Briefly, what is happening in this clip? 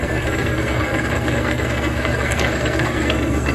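A clunk as the lathe's metal gear cover is shut.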